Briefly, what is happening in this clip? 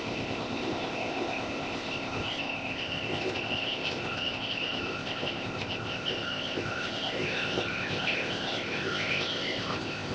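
JR East 205 series electric train running on the rails, with a steady rumble and wheel clatter that grows slowly louder.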